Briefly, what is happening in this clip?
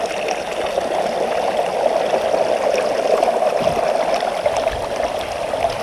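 River water rushing steadily over rocks, a constant even wash, with a few sharp clicks.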